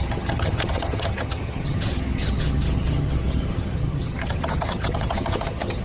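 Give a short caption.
A bird calling.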